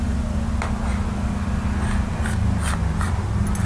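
A knife cutting through a soft steamed finger-millet dhokla, making light scratchy scrapes and clicks as the blade meets the steel plate, with one sharper click just under a second in. A steady low hum runs underneath.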